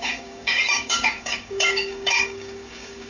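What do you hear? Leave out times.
Chopped tomatoes and green chillies being scraped off a tray into a steel cooking pot: a run of sharp metal clinks and taps from the knife against the tray and pot.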